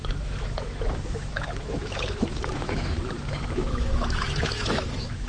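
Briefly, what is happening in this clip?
Water lapping and sloshing against the side of a fishing boat, over a steady low rumble of wind on the microphone, with a few light knocks.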